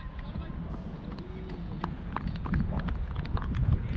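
Irregular footsteps and small knocks from a wicket keeper moving about on a dirt pitch, picked up by a helmet-mounted camera over a low rumble.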